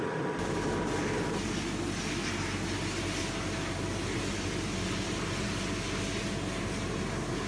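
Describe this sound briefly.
Steady machine-shop running noise from the lathe and shop machinery turning the weld-built-up motor shaft.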